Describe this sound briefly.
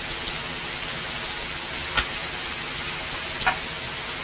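Steady hiss of rain, with a few sharp clicks scattered through it.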